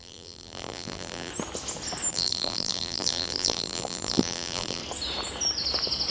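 Several woodland songbirds singing, fading in about half a second in: short falling and curved chirps, with a fast, even trill near the end. A few light clicks sound underneath.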